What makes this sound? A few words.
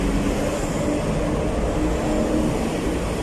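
traffic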